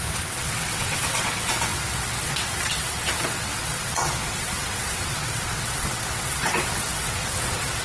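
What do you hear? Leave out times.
Onion paste frying in oil and ghee in a pan, being stirred. A few scattered clicks come first.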